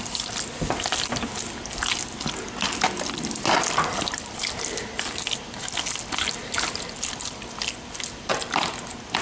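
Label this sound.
food mixing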